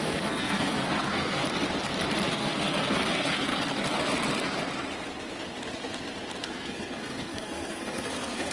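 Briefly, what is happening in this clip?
An OO gauge Oxford Rail GWR Dean Goods model steam locomotive running with a train of loaded coal wagons. The motor whirrs and the wheels rattle over the rail joints, growing louder and fainter as the train passes close by and moves away.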